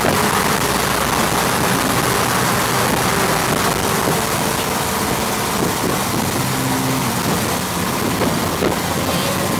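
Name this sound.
car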